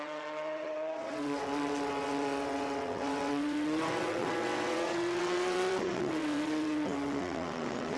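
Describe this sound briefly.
The BMW 635 CSi Group 2 race car's 3.5-litre M88 straight-six running at full race pace.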